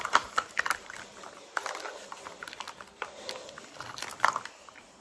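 Irregular crinkling and sharp clicking of plastic as a Zuru 5 Surprise Mini Brands capsule and its wrapping are peeled open by hand.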